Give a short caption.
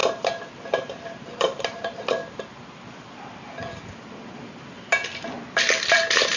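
Plastic toy building blocks clattering against an aluminium cooking pot as they are stirred with a wooden spatula, the pot ringing faintly after the knocks.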